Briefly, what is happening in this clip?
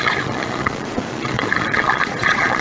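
Water sloshing close to the microphone at the surface, with splashes of a hooked fish thrashing as it is reeled in. The splashes come as a run of sharp clicks and slaps that build up.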